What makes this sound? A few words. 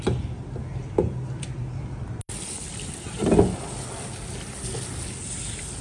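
water tap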